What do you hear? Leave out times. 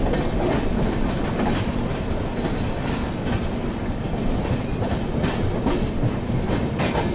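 Passenger express train running on the rails: a steady loud rumble with the wheels clicking and clattering over rail joints.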